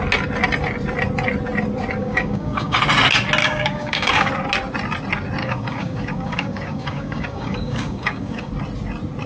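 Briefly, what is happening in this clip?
A plastic marble rolling through a plastic marble run, clacking against the track pieces.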